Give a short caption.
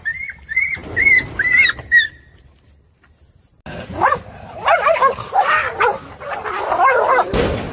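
Street dogs fighting.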